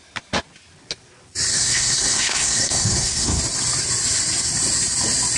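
Bathroom sink faucet starting up abruptly about one and a half seconds in and then running steadily, the water pouring onto a pair of underwear held under the tap to soak them. A few faint clicks come before it.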